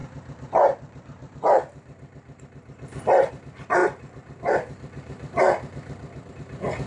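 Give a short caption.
Rottweiler barking angrily in short, sharp single barks at uneven intervals, sometimes in quick runs of two or three, over a low steady rumble.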